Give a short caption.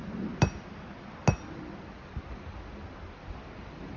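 A metal tent stake being hammered into the ground.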